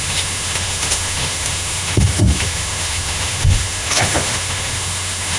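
A metal spoon knocking and clicking against a frying pan as penne pasta and fried chicken are stirred: two dull low knocks about two seconds in, another shortly after, then a few light clicks.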